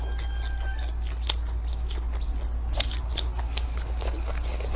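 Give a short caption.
Close-miked eating: a person chewing food, with scattered wet mouth clicks and smacks. A steady low hum runs underneath.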